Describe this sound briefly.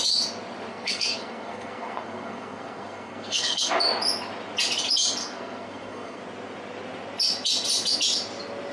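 High-pitched chirping squeaks from a cat game video playing on a television, coming in quick runs with short pauses between them.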